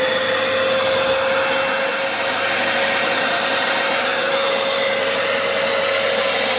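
Bissell PowerForce Helix upright vacuum cleaner's motor running at a steady whine, then switched off about six and a half seconds in, its pitch falling as it spins down. The motor runs but the brush roll is not turning.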